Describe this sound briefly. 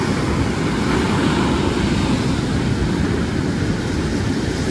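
Storm surf on the Black Sea: waves breaking and washing onto the shore as a steady deep rumble.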